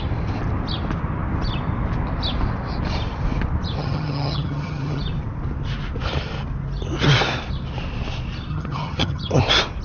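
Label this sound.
footsteps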